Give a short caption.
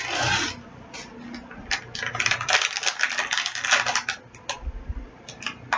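Packaging being handled during an unboxing.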